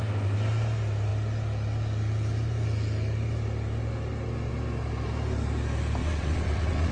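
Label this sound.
vehicle engine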